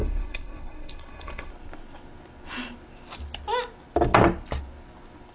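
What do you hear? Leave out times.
Light clicks and knocks of chopsticks and handling at a laden table.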